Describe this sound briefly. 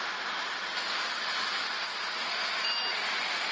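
Steady hiss of outdoor road-traffic ambience, with a motorcycle and car passing, even in level throughout.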